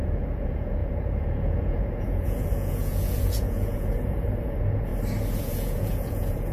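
Car engine idling, heard from inside the cabin as a steady low hum, with brief hissing sounds about two and four and a half seconds in.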